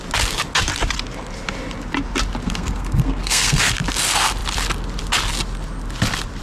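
Footsteps in sneakers on a bitumen roofing-felt roof: scattered sharp scuffs and crunches, with two longer gritty scrapes a little after three seconds in.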